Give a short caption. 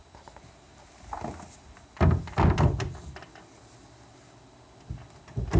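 Glass-panelled display cabinet door being handled, opening or closing against its frame.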